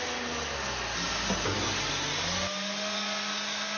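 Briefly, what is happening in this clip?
Truck engine running with its hydraulic pump driving an arm-roll hoist that tips a container; the pitch slides up and down.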